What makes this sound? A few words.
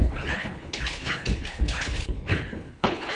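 dog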